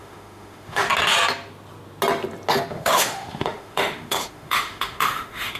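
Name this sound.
pot, spoon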